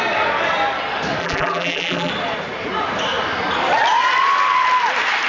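Gym noise at a basketball game: a basketball bouncing on the hardwood floor amid spectators' overlapping voices, with one long held call from the crowd about three and a half seconds in.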